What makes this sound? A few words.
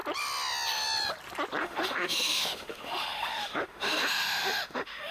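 ducks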